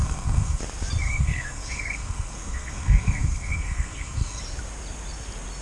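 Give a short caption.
Wind buffeting the microphone in gusts.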